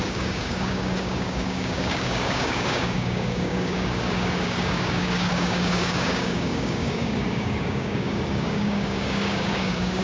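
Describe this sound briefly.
Surf washing in at the water's edge, over the steady drone of a jet ski engine pumping water up a hose to a flyboard. The engine's pitch wavers slightly as the rider hovers.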